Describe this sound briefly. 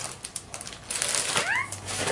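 Plastic packaging and bags rustling and crinkling in irregular bursts as items are packed into luggage, with a few sharp knocks or clicks along the way.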